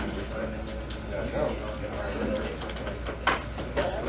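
Low, indistinct chatter of voices in a room, with two sharp clicks, one about a second in and one near the end.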